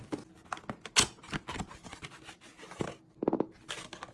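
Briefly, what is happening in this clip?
Unboxing handling noise.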